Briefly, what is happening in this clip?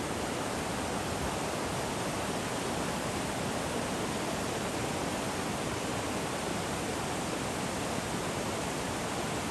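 Whitewater rapids running high over granite rock ledges: a steady, unbroken rush of water.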